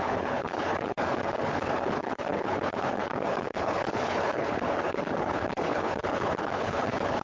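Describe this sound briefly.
Steady loud rushing noise of wind and a ship's engine on an open deck at sea, with a constant crackle of wind buffeting the microphone and a faint engine hum running under it.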